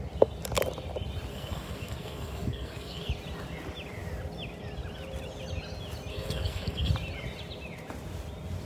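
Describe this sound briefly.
Many small birds chirping and singing together in a dawn chorus, over a faint steady hum.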